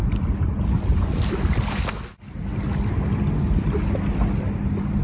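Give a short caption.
Wind buffeting the microphone in a steady low rumble, with a faint wash of small waves on a flat shore.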